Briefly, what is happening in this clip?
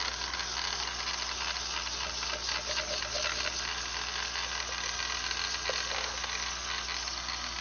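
Battery-operated aquarium gravel siphon (KollerCraft TOM Mr. Cleaner) running with a steady small-motor buzz while held in the tank water, having lost its vacuum and being jiggled to get it drawing again.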